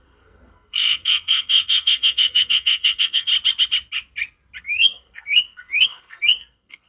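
Common iora (sirtu) singing: a rapid trill of about eight notes a second, lasting some three seconds, followed by a run of about five short, quickly rising whistles.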